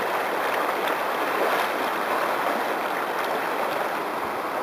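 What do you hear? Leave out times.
Shallow, stony river water rushing steadily, splashing around the legs of a wader who shuffles his feet on the riverbed to stir up insects into a kick-sampling net.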